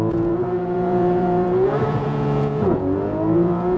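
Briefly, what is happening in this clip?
Porsche 911 GT3 RS flat-six launched on launch control.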